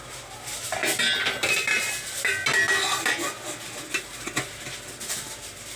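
Stainless steel steamer lid being set on the pot: a quick run of metal clanks and scrapes against the rim, with short ringing, then a few lighter taps as it settles.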